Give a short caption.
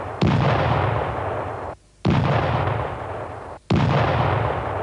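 A rapid series of explosions, seven blasts one after another, each starting suddenly and trailing off in a low rumble; several are cut short before the next one hits.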